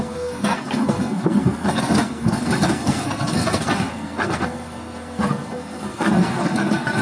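Komatsu PC200 hydraulic excavator's diesel engine running under load while its steel bucket digs into very hard, rocky ground. Repeated knocks and scraping of the bucket on stone come through, and a steady whine comes and goes twice.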